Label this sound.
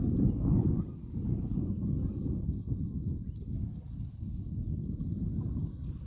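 wind noise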